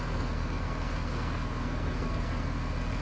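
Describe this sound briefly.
City bus engine idling with a steady low hum over street traffic noise.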